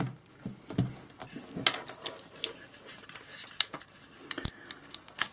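Light clicks and taps of a Nikon F2 35mm film camera body being handled, small metal parts knocking, with a couple of sharper clicks near the end.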